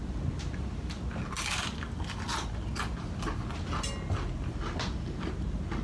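People chewing crunchy food dipped in salsa: scattered short crunches, the loudest a brief burst about a second in.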